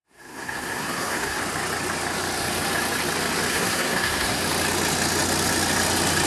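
Mercedes-Benz W123 300TD's five-cylinder turbo-diesel engine idling steadily, fading in within the first half-second. It is running on diesel purge cleaner fed through the injection pump to clean it.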